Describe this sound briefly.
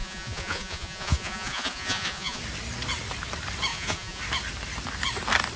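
Geese honking in a scattered series of short calls, over a steady low rumble.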